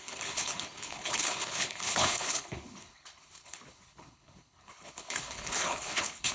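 Wrapped presents and a cloth sack rustling and crinkling as they are handled, with a sharp knock about two seconds in. A quieter pause follows, then more rustling near the end.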